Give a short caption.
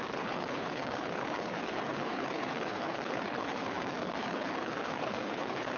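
Dense, unbroken barrage of ground-fired firecrackers, so many detonations that they merge into one steady crackling din with no pauses.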